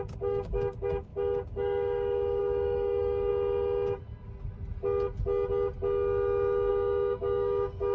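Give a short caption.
Car horn with two pitches sounding together, honked over and over.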